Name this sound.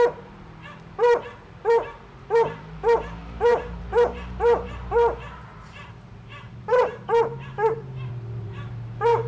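dog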